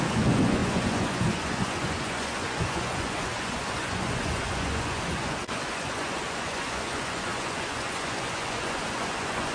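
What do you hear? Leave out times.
Steady rain falling.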